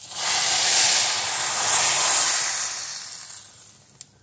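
Hot oil and melted butter with dried mint poured from a frying pan onto hot yogurt soup, sizzling loudly. The sizzle rises within half a second, is strongest about two seconds in, and dies away by about four seconds.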